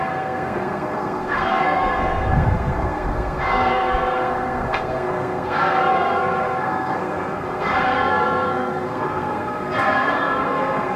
Cannaregio, Venice, Włochy - From window House del Pozzo hostel
Soundscape from hostel window. Lazy sunday, ringing bells, talking, succussion of water from channel and other sound.
Venezia, Italy, 11 December 2016, ~12:00